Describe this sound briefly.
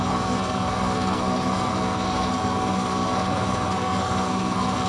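CNC-retrofitted Bridgeport milling machine making an end-mill cut in a metal plate: a steady machine hum with several constant tones over the noise of the cut. A few faint ticks come in the later part.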